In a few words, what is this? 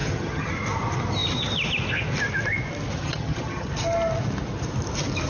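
bird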